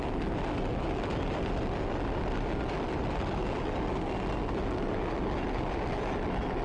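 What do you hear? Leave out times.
Vintage subway train running at speed through a tunnel, heard from inside the car: a loud, steady rumble of wheels on rails. A few faint, brief squeals come and go.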